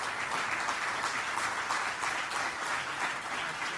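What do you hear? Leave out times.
Large audience applauding in a standing ovation.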